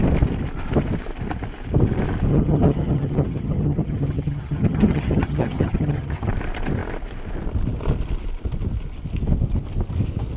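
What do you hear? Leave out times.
Wind buffeting the camera microphone over the rumble and rattle of a full-suspension mountain bike's tyres rolling fast over a rough, stony dirt track, with frequent small knocks from the bumps.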